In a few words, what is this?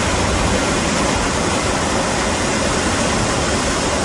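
river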